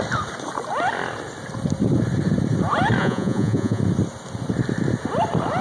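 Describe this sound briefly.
A large black dog wading out through shallow lake water, its legs splashing continuously.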